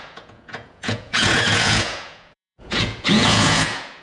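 Cordless power driver running bolts down, in two bursts of just over a second each, starting about one second and three seconds in, each with a whine that rises as the motor spins up.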